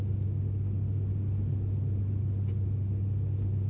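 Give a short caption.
Steady, loud low drone of an ATR 72-600's Pratt & Whitney PW127M turboprop engine and propeller at climb power, heard inside the cabin from a window seat beside the engine. A strong, unchanging hum sits under a rushing noise.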